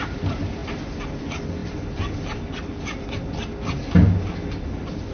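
A spoon scraping cooked pumpkin through a fine wire-mesh strainer in repeated short rasping strokes, with a single low thump about four seconds in.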